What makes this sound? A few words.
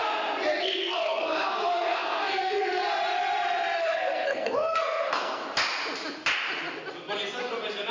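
group chant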